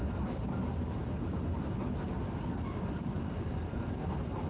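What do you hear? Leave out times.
Steady low rumble of a moving passenger train heard from inside an executive coach: wheels running on the rails and running noise carried into the cabin.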